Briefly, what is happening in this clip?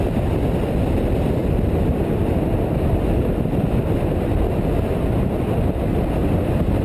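Ferrari F12berlinetta at speed, heard from a camera mounted on the outside of the car.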